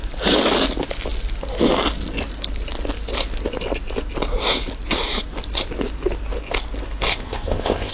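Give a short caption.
Close-miked eating: biting into fried buns and chewing, with crunchy bites and many small wet mouth clicks.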